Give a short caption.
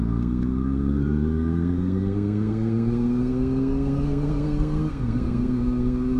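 Motorcycle engine pulling away from a stop.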